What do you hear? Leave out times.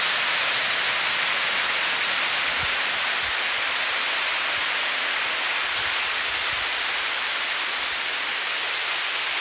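Steady, loud rushing of water pouring over the face of an overflowing stone masonry dam and churning in the river below.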